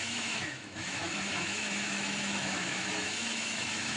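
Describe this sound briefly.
Nutri Ninja 900-watt personal blender grinding raw potatoes, onion, eggs and flour into potato-pancake batter. The motor runs in four runs separated by brief stops.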